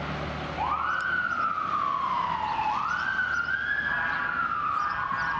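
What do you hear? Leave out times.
Fire engine responding with its siren on a wail.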